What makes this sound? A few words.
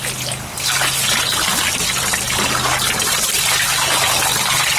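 pouring water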